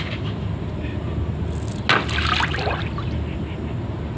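One sharp bang about two seconds in, the report of a Diwali rocket's firecracker charge bursting, over the low lapping and splashing of pond water.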